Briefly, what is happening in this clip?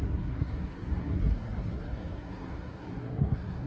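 Taiwan Railway EMU3000 electric multiple unit creeping slowly into the platform: a steady electrical hum from the train over a low rumble, with irregular low thumps.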